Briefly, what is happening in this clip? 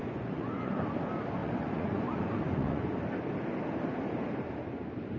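Ocean surf washing against the shore in a steady rush.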